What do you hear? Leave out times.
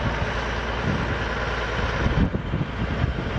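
The six-cylinder diesel engine of a 1979 FWD snow blower truck running steadily.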